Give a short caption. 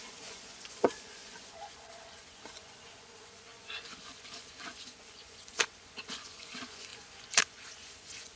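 Scattered knocks and scrapes of stone on stone as flat stones are handled and set.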